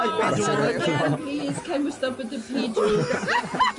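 Several voices talking over one another, with laughter starting near the end.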